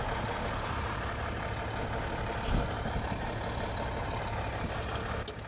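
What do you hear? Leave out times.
Fire engine's diesel engine idling with a steady low rumble.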